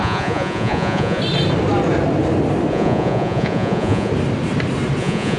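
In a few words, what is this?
street traffic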